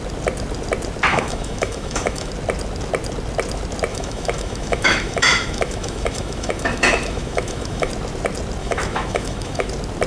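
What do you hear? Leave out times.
Meccano-built Stirling engine running, its metal linkages clicking in a fast, even rhythm. A few louder clacks break in now and then.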